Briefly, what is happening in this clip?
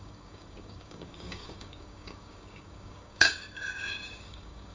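Metal spoon scraping and tapping in a ceramic bowl of rice.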